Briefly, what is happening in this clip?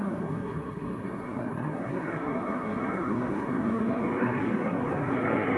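Bombardier Global 6000 business jet's twin Rolls-Royce BR710 turbofans on approach, the jet noise growing steadily louder as it nears, with a steady engine whine through it.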